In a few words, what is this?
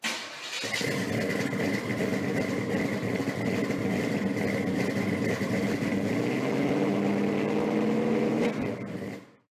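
car engine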